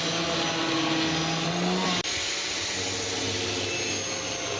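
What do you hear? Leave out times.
Angle grinder cutting through a wrecked car's sheet-steel body in several long stretches, its motor whining under load.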